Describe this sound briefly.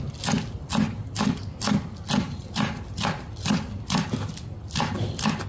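A kitchen knife chopping spring onions on a wooden cutting board.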